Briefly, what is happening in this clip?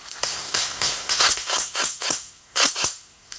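AR-style airsoft rifle firing single shots in uneven quick succession, about a dozen sharp cracks.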